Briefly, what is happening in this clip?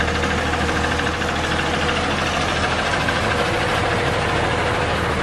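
Diesel engine of a semi truck running steadily at low speed as the truck pulls a container trailer.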